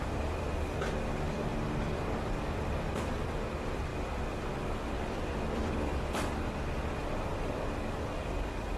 Aircraft flying through, Rode NT4+Zoom H4n